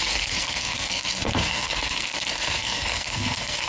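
Chopped onions and green peppers sizzling in hot oil in a frying pan while chunks of eggplant are added. There is a single louder thump about one and a half seconds in.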